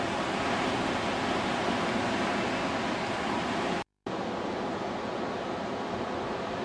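Steady rush of sea surf breaking and washing over rocks. It drops out for a moment about three and a half seconds in, then carries on a little quieter.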